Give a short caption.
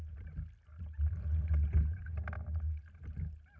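Sliding-seat rowing wherry under way: water rushing and slapping along the hull, and the oars working in their oarlocks with scattered knocks.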